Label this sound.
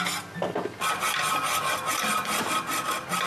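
metal scraping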